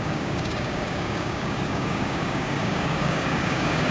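Steady roadside traffic: motorcycles and cars passing close by a stopped coach with its diesel engine running, a low rumble under the hiss of tyres and small engines.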